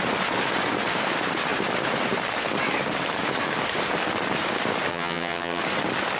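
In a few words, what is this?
rain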